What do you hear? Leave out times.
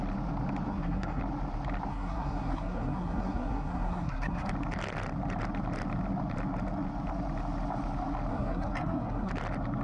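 A motor vehicle running steadily.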